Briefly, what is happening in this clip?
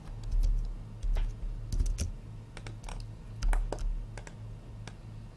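Computer keyboard keys pressed in scattered, irregular clicks, as for shortcut keys, over a steady low hum, with a few dull low thumps.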